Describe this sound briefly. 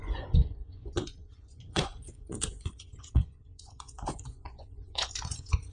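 Hands handling a shrink-wrapped cardboard laptop box: crinkling plastic wrap, fingers tapping and rubbing on it, and the box knocking and sliding on a table. The sounds come as scattered sharp taps and clicks, with a couple of short crinkly rustles.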